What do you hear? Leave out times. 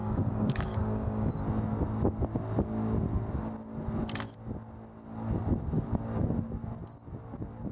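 Antonov An-22's four turboprop engines with contra-rotating propellers, a steady low drone with overtones through the takeoff run and lift-off, broken by scattered sharp crackles and pops that are likely wind buffeting on the microphone.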